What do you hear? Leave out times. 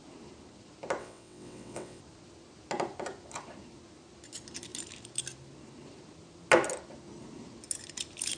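Small brass discs and washers of a Rosengrens 32A81S disc detainer lock clicking and clinking as they are picked up with metal tweezers and stacked into the lock core: irregular light metallic taps, a few sharper ones, over a faint steady hum.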